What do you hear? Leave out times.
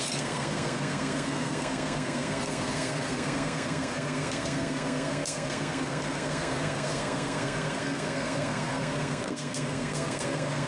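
Kitchen dishes, pots and utensils clinking and knocking now and then over a steady low hum.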